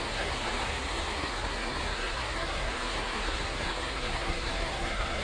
大鶯路, Daxi Dist., Taoyuan City - stream
stream, Cicada and bird sound, Traffic sound
Taoyuan City, Taiwan, 8 August 2017